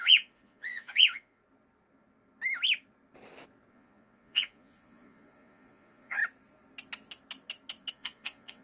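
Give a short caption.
Cockatiel chirping.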